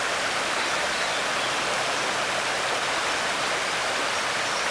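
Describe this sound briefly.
Shallow river running over a pebble and gravel bed, a steady, unbroken rush of water.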